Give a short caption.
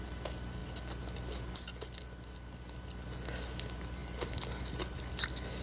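Close-miked mukbang eating: a person chewing a mouthful of fried rice and biting into fried chicken, with many short wet mouth clicks and smacks at an uneven pace.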